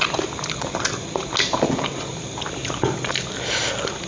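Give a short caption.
Close-miked chewing and biting of a crispy fried-chicken and cheese burger: irregular crunchy bites and wet mouth sounds. A steady low hum runs underneath.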